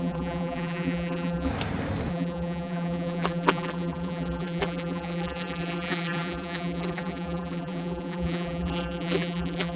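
Chicken and pork sizzling and crackling over charcoal on a small round grill, with a few sharp clicks of metal tongs against the grate, several of them close together near the end.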